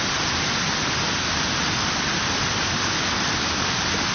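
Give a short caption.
Steady rushing of a stream, with a bright hiss on top.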